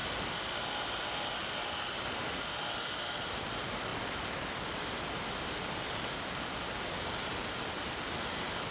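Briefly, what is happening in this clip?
Grinder running steadily with a hardened steel farrier's tool held against it, grinding its domed striking surface flatter and blending the edges smooth. The sound is a continuous hiss of steel on the abrasive at an even level throughout.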